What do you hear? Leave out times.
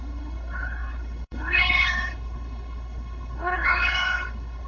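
Kitten meowing: a faint rising meow.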